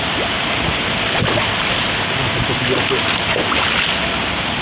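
A hooked fish splashing and swirling at the water's surface close to the bank while being played on a rod, a few faint splashes mostly between about two and a half and three and a half seconds in, over a steady hiss.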